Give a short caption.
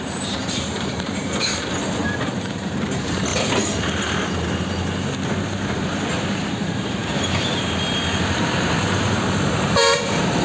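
Steady engine and road noise heard from inside a moving bus at an open window.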